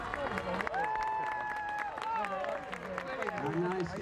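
Crowd clapping and cheering, with many separate claps throughout and one long held cheer about a second in.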